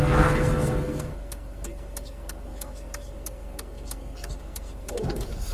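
Car cabin noise while driving: steady engine and road rumble that drops to a quieter low hum about a second in, with a quick run of light ticks, about four or five a second, over it.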